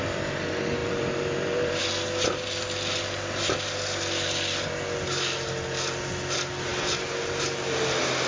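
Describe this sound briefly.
Dump truck unloading a load of 1-inch-minus crushed stone: its engine runs at raised revs, its pitch rising and falling.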